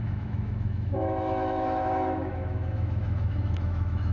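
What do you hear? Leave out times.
The multi-chime air horn of a CSX diesel freight locomotive sounds five blasts for a grade crossing: long, shorter, long, a short one.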